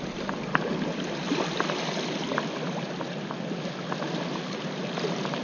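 Seawater lapping and trickling over jetty rocks: a steady wash with small scattered splashes.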